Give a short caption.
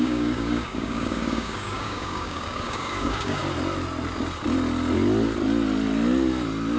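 Dirt bike engine revving up and down with the throttle while being ridden.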